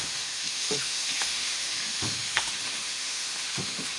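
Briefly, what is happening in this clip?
Food sizzling in a frying pan over a burner: a steady hiss with occasional sharp pops.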